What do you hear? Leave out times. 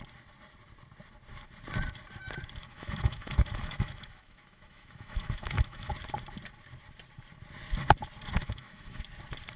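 Mountain bike ridden down a dirt forest singletrack, heard from a camera on the bike.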